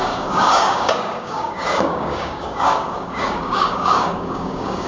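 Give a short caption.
Three-pound beetleweight combat robots fighting in an enclosed arena: a steady mechanical rumble under many irregular sharp knocks and clattering impacts.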